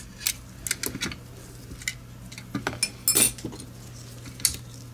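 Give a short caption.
A small hand tool clicking and clinking against the plastic shell and internals of a Logitech G Pro X Superlight mouse as it is taken apart. Scattered sharp clicks.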